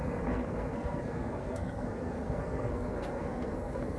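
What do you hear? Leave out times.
Wind buffeting the microphone in a steady low rumble while riding a bicycle, with a few faint ticks.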